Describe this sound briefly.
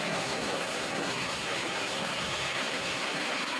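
Rail cart running along the track with a steady engine and wheel noise.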